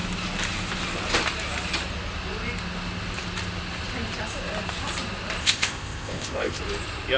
cologne, chlodwigplatz, schlüsselanfertigung
soundmap: köln/ nrw
schluesselanfertigung, kundengespräch und maschinengeräusch, im hintergrund baugeräusche vom chlodwigplatz
project: social ambiences/ listen to the people - in & outdoor nearfield
5 June, 20:39